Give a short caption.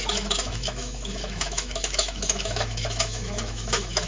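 Wire balloon whisk beating a thick semolina-and-yeast batter in a glass bowl, with quick, irregular clicks and scrapes as the wires strike the glass.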